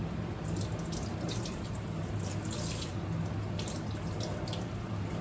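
Rice being washed in a rice cooker's metal inner pot: a hand swishes the grains in water, and the rinse water splashes out into a stainless steel sink in irregular pours from about half a second in.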